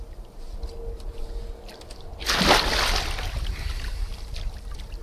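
Water sloshing against the boat as a large alligator gar lies at the surface, with one loud splash about two seconds in as the fish thrashes.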